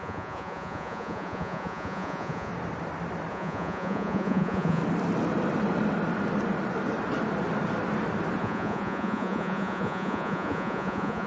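Dubai Tram pulling into the platform: a steady rolling rumble and hum, swelling from about three and a half seconds in as the tram draws alongside, over road traffic noise.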